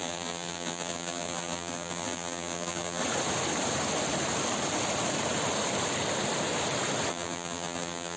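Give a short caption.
Small mountain stream rushing steadily over rocks, water spilling in little cascades between the stones.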